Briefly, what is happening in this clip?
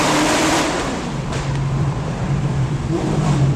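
Aston Martin V8's 5.3-litre V8 engine heard from inside the cabin, accelerating through the gears.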